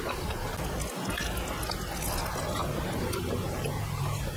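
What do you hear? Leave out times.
Close-miked chewing as a man eats rice by hand, with soft squishing of fingers mixing rice on the plate.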